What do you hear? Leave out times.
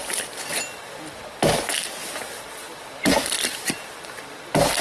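Axe chopping into a dead fallen tree trunk.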